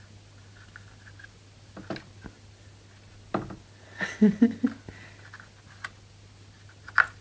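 Scattered light taps, clicks and scuffs of a cat's paw and a finger on a hard black plastic slatted panel, with a close cluster of knocks about halfway through and a sharp click near the end.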